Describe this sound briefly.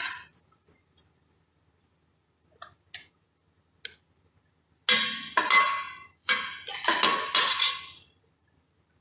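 A metal ladle clinks and scrapes against a stainless-steel pressure cooker pot while scooping out braised pork ribs.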